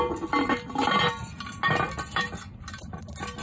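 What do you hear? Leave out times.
Cast iron Dutch oven lid being set on with a metal lid lifter: several metallic clanks and clinks that ring on briefly.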